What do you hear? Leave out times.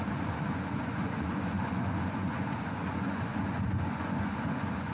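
Steady low background rumble and hiss.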